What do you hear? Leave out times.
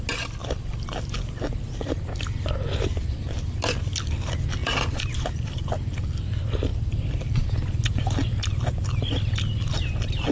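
Close-up eating sounds: a person chewing rice noodles and crunchy vegetables, with scattered sharp clicks of a metal spoon against the plate, over a steady low rumble.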